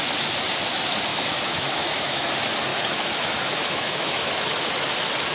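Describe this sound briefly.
Shallow mountain stream running over rocks, a steady rushing of water.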